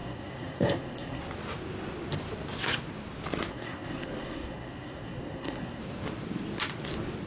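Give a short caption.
Hands handling and unfolding a cotton T-shirt with a sheet of paper on a wooden table: soft fabric and paper rustling.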